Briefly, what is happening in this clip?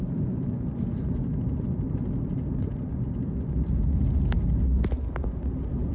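A steady low rumble with scattered clicks and knocks.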